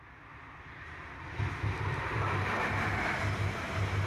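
A High Speed Train of Class 43 diesel power cars and Mk3 coaches approaching and passing at speed. Its noise rises steadily for about two seconds, then becomes a loud rush with a low pulsing about twice a second.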